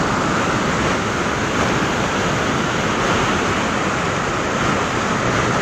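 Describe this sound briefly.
Floodwater pouring over the washed-out edge of a road and cascading into a gully below: a steady, loud rush of water.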